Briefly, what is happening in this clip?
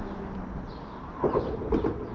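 Steady low rumble of road traffic crossing the bridge overhead, with several short clattering knocks.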